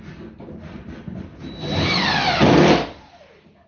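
Cordless DeWalt impact driver running in a burst of just over a second, about two seconds in, driving a screw at a cabinet door's hinge.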